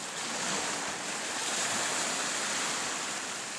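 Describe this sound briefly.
Sea surf: small waves breaking and washing over rocks at the shoreline.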